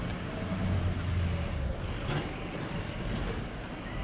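City street noise: a steady low rumble of road traffic.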